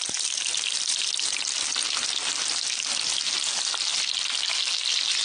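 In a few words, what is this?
frying oil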